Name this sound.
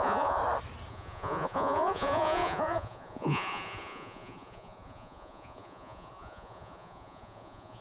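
chicken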